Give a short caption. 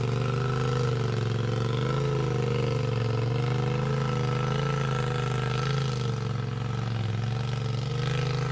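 Polaris RZR side-by-side engine running at low revs while rock crawling, its pitch rising and falling with the throttle.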